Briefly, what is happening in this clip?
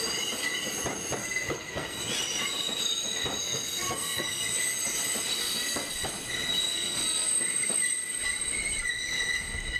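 New York City subway train's steel wheels squealing round a sharp curve: several high, shifting screeching tones over rapid clicking from the wheels and rails.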